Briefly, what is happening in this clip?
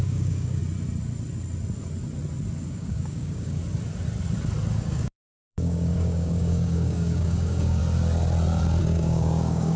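Steady low engine-like hum, as of vehicles running, under a thin high steady whine.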